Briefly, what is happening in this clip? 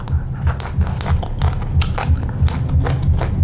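Close-miked eating sounds: a mouthful of rice and boiled water spinach chewed with many sharp, irregular wet clicks and smacks of the mouth.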